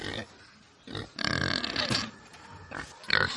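Wild boar calling: three rough, noisy grunting calls, the first at the start lasting about a second, a second about one and a half seconds in, and a shorter one near the end.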